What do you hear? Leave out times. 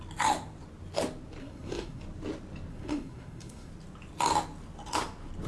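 Close-miked biting and chewing of crunchy fried Indian snacks.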